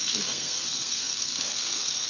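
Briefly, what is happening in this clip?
Steady hiss of a wood cooking fire under an iron griddle, with a few faint crackles.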